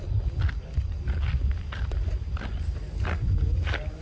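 Footsteps crunching on dirt and gravel at an irregular walking pace, over a low rumble of wind on the microphone.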